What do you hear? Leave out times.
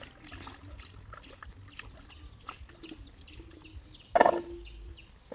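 Peeled potatoes being washed by hand in steel basins of water.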